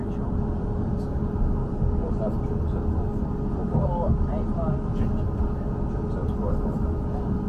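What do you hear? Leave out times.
Cabin noise inside a Class 444 Desiro electric multiple unit pulling away from a station: a steady low rumble from the running gear with a constant hum, and a few light clicks and rattles.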